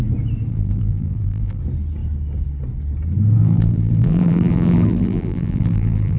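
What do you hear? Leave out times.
A 2020 Dodge Challenger R/T's 5.7-litre HEMI V8 with a mid-muffler delete, driving and revving under acceleration.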